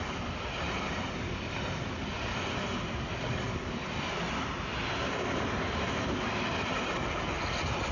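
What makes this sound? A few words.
freight train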